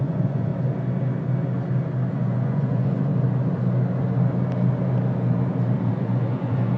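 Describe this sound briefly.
Steady low rumble of distant traffic.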